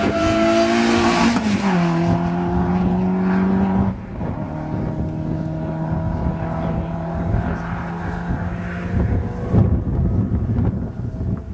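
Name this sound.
car engine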